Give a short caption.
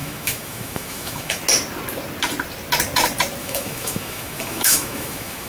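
Scattered light clicks and taps of small plastic paint bottles and caps being handled on a table.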